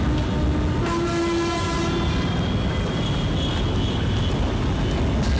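Loud, steady rumble of heavy vehicle traffic close by, with a horn sounding for about a second starting about half a second in.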